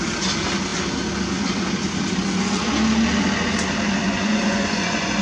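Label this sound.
vehicle engine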